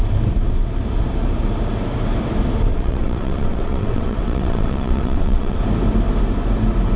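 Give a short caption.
Road vehicle, most likely a car, driving.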